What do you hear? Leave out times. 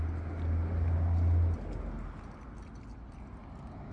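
Street traffic passing on the road beside the sidewalk, the sound of cars swelling and fading.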